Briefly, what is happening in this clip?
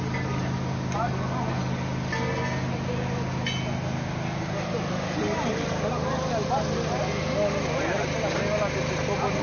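Busy workshop background of indistinct voices over a steady low hum.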